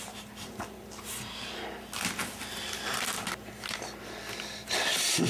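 Crinkly potato chip bag rustling and crackling as a hand reaches into it, in scattered short crackles, with a longer, louder crinkle about five seconds in. A faint steady hum runs underneath.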